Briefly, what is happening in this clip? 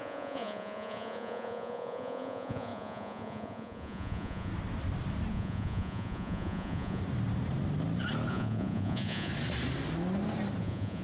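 High-performance car engines accelerating hard away. The engine note climbs and drops back through several quick gear changes, with tyre squeal.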